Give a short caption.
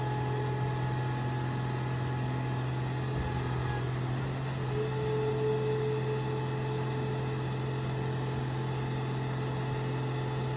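Mac car crusher's engine-driven hydraulic power unit running steadily as the crushing lid is worked, a hum with a whining overtone.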